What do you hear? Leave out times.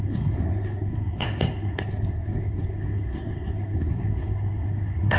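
Plastic packaging on a Cadbury toy tub being torn open.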